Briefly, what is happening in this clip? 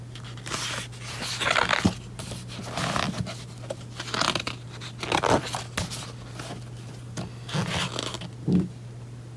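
Pages of a large paperback book being turned and handled.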